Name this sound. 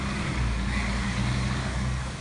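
bus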